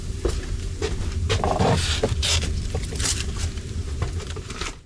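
Food-prep handling sounds at a wooden kitchen counter: rustling and light clicks and knocks as vegetables and bowls are handled, over a low steady hum. It cuts off abruptly near the end.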